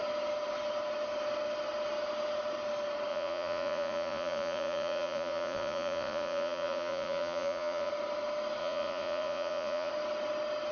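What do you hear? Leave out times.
Bissell Spot Clean Professional carpet extractor's motor running steadily with a constant whine while its hand tool is worked over a fabric car seat, extracting dirt.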